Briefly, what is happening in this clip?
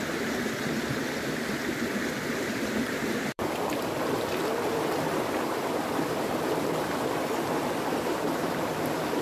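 Steady rushing of running water, like a stream.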